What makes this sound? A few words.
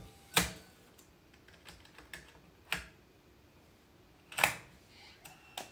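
camcorder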